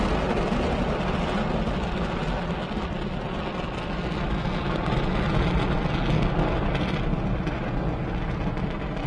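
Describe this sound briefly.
Falcon 9 first stage's nine Merlin 1D rocket engines firing during ascent: a steady, dense noise with most of its weight low down.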